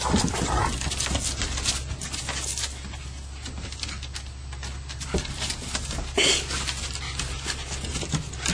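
An Alaskan Malamute and a corgi moving about together: quick, irregular scuffs and clicks, with one louder, sharp sound about six seconds in.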